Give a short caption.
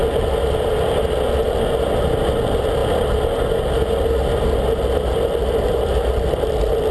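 Steady, loud rush of wind and tyre noise at a bike-mounted camera on a road bike moving at speed, with car traffic running alongside.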